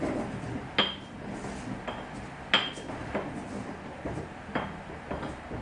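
Pestle pounding and grinding in a mortar, crushing toasted spices with garlic and ginger: about seven irregular knocks, the loudest with a short ringing clink, with scraping between them.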